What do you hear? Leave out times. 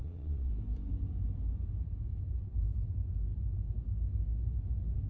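Low rumble of a car's engine and tyres, heard from inside the cabin, driving slowly over a rough forest road and growing a little louder.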